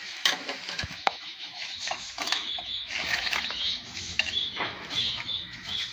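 Clinks, knocks and scrapes of a glass bowl against a steel mixer-grinder jar as fried ingredients are tipped in, with short high chirps repeating through the second half.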